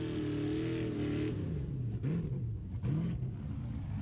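A competition 4x4 truck's engine runs steadily for about a second and a half, then is revved up and down several times.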